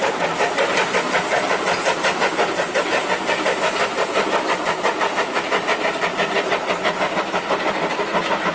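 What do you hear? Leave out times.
Steam locomotive hauling coaches away.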